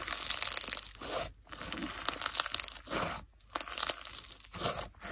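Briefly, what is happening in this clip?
Fizz slime densely packed with instant snow being squeezed and kneaded by hand, giving a crunchy, fizzing crackle.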